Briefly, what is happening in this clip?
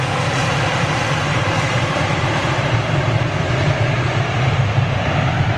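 Boeing 757 jet engines running steadily as the airliner rolls slowly along the runway, a smooth engine roar with whining tones that drift slowly down and back up in pitch.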